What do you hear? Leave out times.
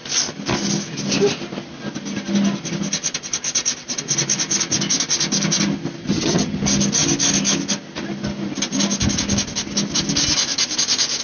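Felt-tip marker tracing a frame on a paper card: faint runs of short scratchy back-and-forth strokes with brief pauses between, over a low steady hum.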